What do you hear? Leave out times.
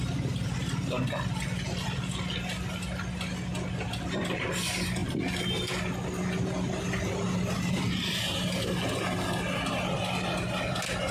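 An engine idling steadily with a low hum, with a few faint clicks and faint voices in the background.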